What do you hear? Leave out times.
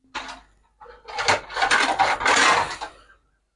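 Kitchen utensils clattering and scraping in three short bouts.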